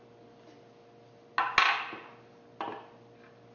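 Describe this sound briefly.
A centrifuge's conical rotor head is worked by hand onto its motor shaft, making a run of irregular knocks and clunks.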